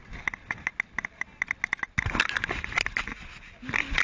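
Dry grass and dirt crunching and scraping right against a body-worn action camera, first as a run of quick sharp clicks, then louder rough scuffing from about two seconds in.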